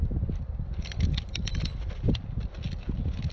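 A steel foothold trap and its chain clinking and rattling as they are handled, starting about a second in, over a steady low rumble.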